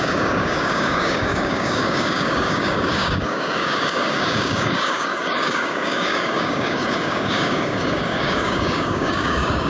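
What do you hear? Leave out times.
Handheld gas torch blowing its flame into a stack of sticks to light a campfire.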